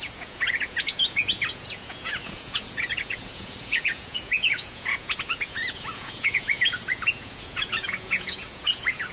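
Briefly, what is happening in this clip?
Bulbul singing in short, chirpy phrases repeated over and over.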